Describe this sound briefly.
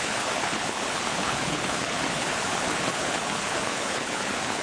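Loud, steady rush of a flood-swollen creek churning through muddy rapids.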